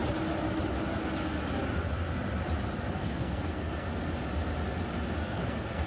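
Heavy military vehicle engines running under load as Humvee-type army trucks and a cargo truck push through a flooded river ford, with water rushing and splashing around the wheels. The sound is a steady low rumble under a wash of water noise.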